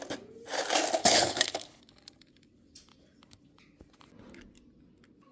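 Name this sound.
metal parts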